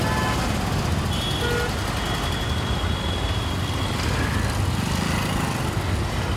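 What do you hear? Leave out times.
Dense, slow city road traffic: a steady rumble of truck, bus, auto-rickshaw and motorcycle engines, with short horn toots now and then.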